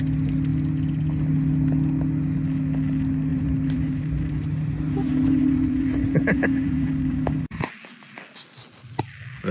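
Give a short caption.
A boat motor running with a steady low hum, with scattered faint clicks and knocks over it.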